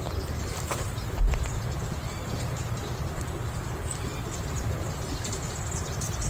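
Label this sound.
ambience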